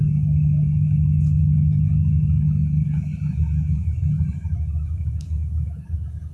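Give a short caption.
Vehicle driving on a highway, heard from inside: loud, low road and engine rumble.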